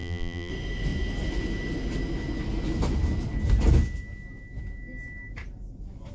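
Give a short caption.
Stockholm metro train standing at a platform with a low rumble and a steady high whine.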